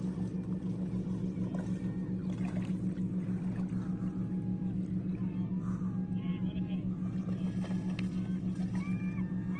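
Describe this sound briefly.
Many short, arched bird calls over a steady motor hum.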